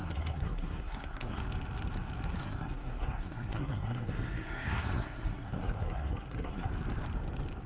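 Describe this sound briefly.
Wind buffeting the microphone of a camera on a moving bicycle: a steady, heavy low rumble.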